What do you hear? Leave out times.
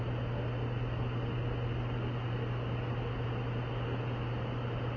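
Steady drone of a transport aircraft's engines heard inside the cargo cabin: a constant low hum under an even rushing noise.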